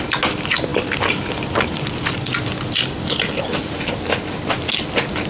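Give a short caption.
Close-miked eating sounds: a person biting and chewing fried longganisa sausage with the mouth near the microphone, giving irregular wet smacks and crunches, over a faint steady hum.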